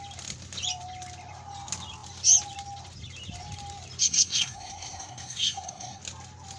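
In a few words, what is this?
chicken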